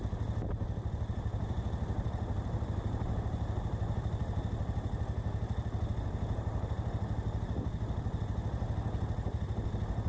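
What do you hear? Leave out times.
Motorcycle engine running with a steady low rumble.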